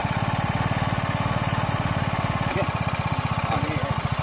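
BMW G 310 GS's 313 cc single-cylinder engine idling steadily in neutral just after being started, an even, rapid pulsing beat.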